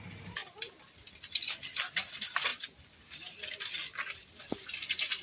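Dry brushwood twigs crackling and rustling as a bundle is gathered and handled, an irregular run of sharp cracks starting about half a second in.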